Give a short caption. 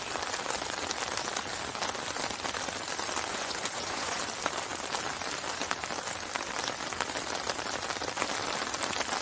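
Steady rain falling on open lake water: a dense, even hiss made of many small drops striking the surface.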